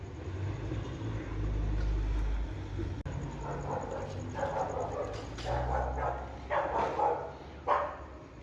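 A dog barking repeatedly, starting about three and a half seconds in, the barks getting louder toward the end. Before that, the low rumble of passing traffic.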